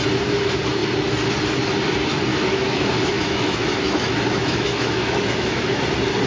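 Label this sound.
freight train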